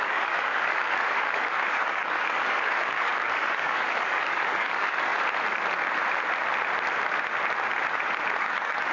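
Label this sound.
applause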